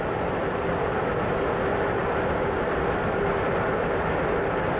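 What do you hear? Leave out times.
Aircraft auxiliary power unit (APU) running steadily on the parked Airbus A400M Atlas before engine start.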